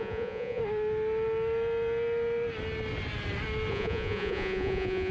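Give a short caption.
Onboard sound of a 600-class racing motorcycle's engine at full racing pace, with wind rushing past.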